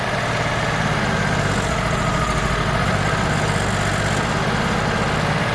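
Wood-Mizer LT35 Hydraulic sawmill's engine running steadily, without the blade cutting.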